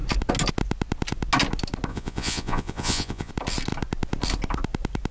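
Hands rubbing and scraping against parts, with three short hissing scrapes around the middle, over a fast, even ticking.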